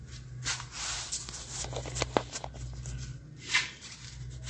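A few sharp clicks from side cutters being worked on a small part during a bench repair, with light handling noise over a steady low hum.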